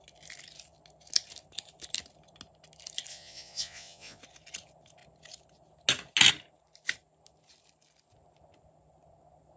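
Glossy glitter slime being squeezed and kneaded by hand, giving quick sticky crackles and pops, with a louder pop about six seconds in; the last few seconds are nearly quiet as the slime is stretched out.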